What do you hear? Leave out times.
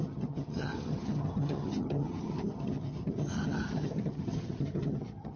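Irregular rustling and scraping with light knocks and clicks: a hand working a self-adhesive sound-deadening pad behind a car door's foam waterproof membrane and pressing it onto the sheet-metal outer door skin.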